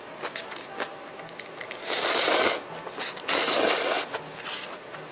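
A person slurping instant ramyeon noodles: two long slurps, about one and a half and three seconds in, each lasting most of a second, with small clicking mouth sounds between them.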